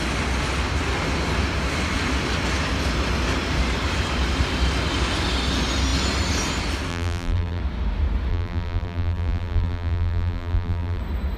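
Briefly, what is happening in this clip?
Electric multiple unit train pulling slowly into the station, a steady rumble and hiss of wheels and running gear.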